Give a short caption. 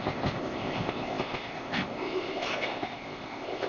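Container flatcars of a freight train rolling past, wheels clattering over the rail joints with a few sharp clicks.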